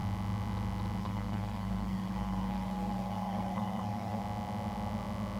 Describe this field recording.
fan on wood, (zoom h2, contact mic)